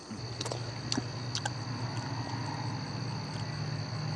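Crickets chirping in a steady high trill over a low, even hum, with a few faint knocks in the first two seconds.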